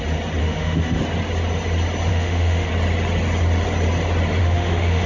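ScotRail Class 158 diesel multiple unit approaching along the platform, its underfloor diesel engines droning steadily and growing louder as it nears. A brief knock about a second in.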